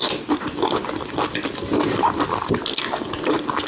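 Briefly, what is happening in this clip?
A person chewing and biting into raw chili-coated prawns: wet, irregular mouth clicks and crunches, thick and steady throughout.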